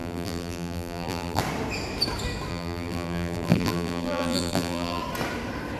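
Badminton rackets striking the shuttlecock in a doubles rally: a run of sharp hits, about five, the loudest a little before four seconds in, ringing slightly in a large hall.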